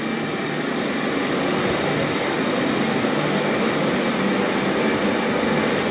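A machine running steadily, a rushing hiss with a faint hum, that starts abruptly and then holds level.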